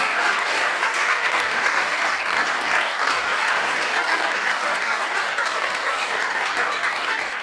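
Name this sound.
applause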